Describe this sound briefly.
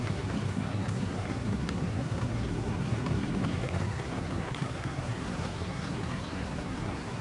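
Steady rain falling and splattering on a wet surface, an even hiss of many drops at a constant level.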